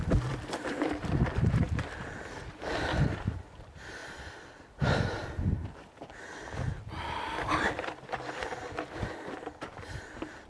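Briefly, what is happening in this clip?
A heavy, wet log being levered with a pulp hook and rolled over dirt and gravel.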